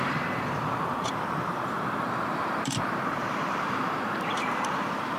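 Steady outdoor background rush with one short, sharp knock about three seconds in and a few faint ticks.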